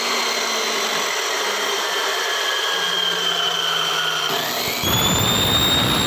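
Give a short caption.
Electric miter saw cutting through a taped bundle of aluminum window-screen frame profiles at a 45-degree angle.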